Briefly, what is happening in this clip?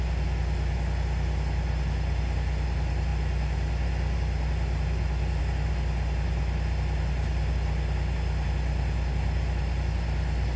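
Large diesel truck engine idling steadily.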